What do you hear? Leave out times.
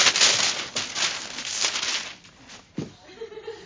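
Studio audience laughing.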